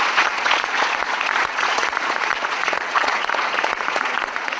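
Audience applauding, with many separate hand claps.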